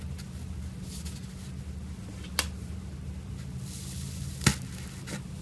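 Finger pressing into thick slime in a tub: faint crackling with two sharp pops, one midway and one near the end, and a smaller one after, over a low steady hum.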